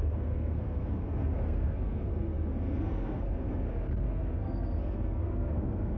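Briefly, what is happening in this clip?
Cabin noise of a Scania bus cruising at highway speed: a steady low engine drone with road and wind noise.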